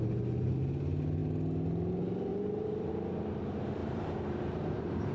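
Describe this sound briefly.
A car engine revving and accelerating.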